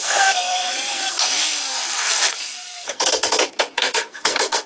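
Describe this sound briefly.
Pencil scratching on pine as a beam is marked out against a steel square, with clicks and knocks of the square and the boards being handled, in short broken bursts.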